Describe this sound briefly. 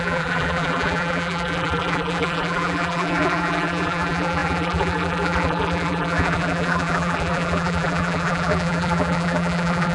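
Single-cylinder diesel engines of Kubota two-wheel walking tractors running steadily under load while ploughing.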